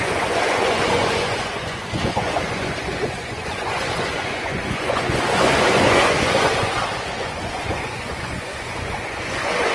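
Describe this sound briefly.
Small waves breaking and washing up onto a sandy beach.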